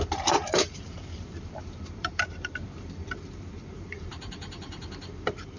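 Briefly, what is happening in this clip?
Cookware and utensils being handled.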